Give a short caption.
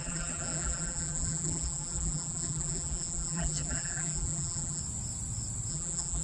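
Insects chirring steadily, a continuous high-pitched trill with a faint fast pulse in it, over a low steady rumble.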